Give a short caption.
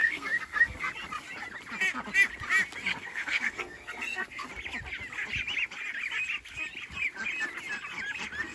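A flock of domestic ducks calling without pause, many short overlapping quacks and calls, as they crowd in to be fed.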